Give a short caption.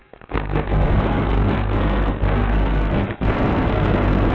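Loud, rough rushing noise with a steady low hum on the onboard FPV camera's audio of an RC sailboat, most likely wind buffeting the microphone.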